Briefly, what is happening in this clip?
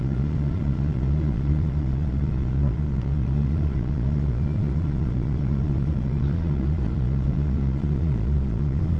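Steady low rumble of a Boeing 777-200ER in flight, heard inside the passenger cabin: engine and airflow noise, with a few faint steady whines above it.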